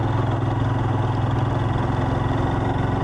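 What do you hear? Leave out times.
Royal Enfield Himalayan motorcycle's single-cylinder engine running steadily, with no change in pace.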